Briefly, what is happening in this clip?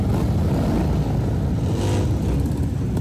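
Motorcycle engines running loud as bikes pass, the engine pitch rising and falling with the throttle.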